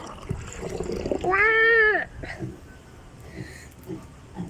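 Coconut water poured from an opened young coconut into a glass, then one drawn-out animal cry, rising and falling in pitch, about one and a half seconds in; the cry is the loudest sound.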